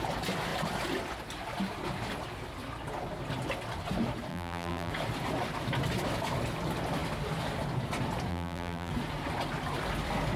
Italia - dentro gli scogli
ho calato, con una cordicella, il mio Zoom H2N, settato su 2 canali surround, negli spazi vuoti tra uno scoglio e l'altro.